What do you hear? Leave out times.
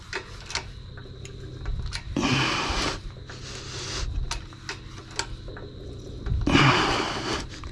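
Hand-pumped hydraulic bottle jack in a scrap-metal press being worked with a long handle bar, compressing aluminium. Scattered clicks and knocks come from the pump strokes.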